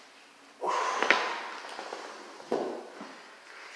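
Dumbbells set down after a set of presses: two sharp knocks about a second and a half apart, amid rustling noise.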